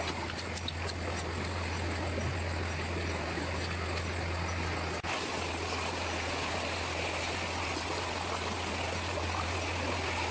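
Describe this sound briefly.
Shallow rocky river flowing steadily, an even rushing of water.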